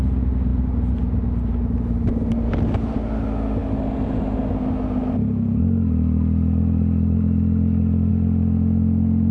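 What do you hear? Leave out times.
Yamaha MT-09's inline three-cylinder engine through a straight-piped Mivv X-M5 exhaust with no catalytic converter or silencer, on a race tune, running at steady road speed. Its loud, even drone steps down in pitch several times.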